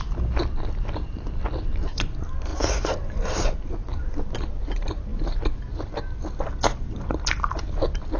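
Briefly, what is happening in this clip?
Close-miked eating: crisp crunching and wet chewing of fried noodles and raw cucumber slices, in many short bites.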